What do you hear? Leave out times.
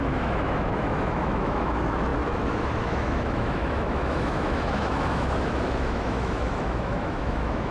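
City road traffic.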